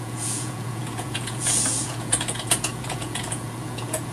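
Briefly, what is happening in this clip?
Computer keyboard being typed on, irregular keystroke clicks over a steady low hum.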